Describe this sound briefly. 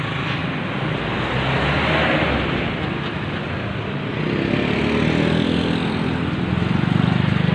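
Street traffic noise: a steady wash of road sound.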